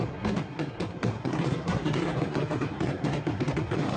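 Daytime fireworks going off in a rapid barrage: a continuous rattle of sharp firecracker bangs, many a second.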